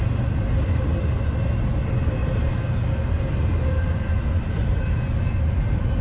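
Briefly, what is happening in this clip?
Two GE Evolution-series (GEVO) diesel locomotives leading a freight train past a level crossing.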